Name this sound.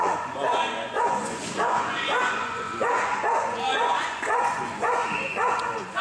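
dog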